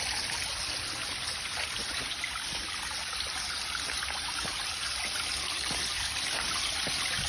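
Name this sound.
stream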